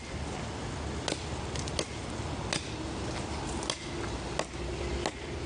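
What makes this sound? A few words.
knife chopping wood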